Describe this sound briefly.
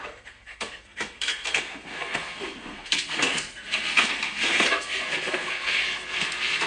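A dog scrabbling on a hard floor with a plastic dish.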